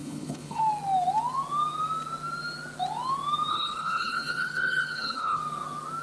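Ambulance siren wailing in long, slow sweeps, its pitch rising twice and then falling slowly near the end.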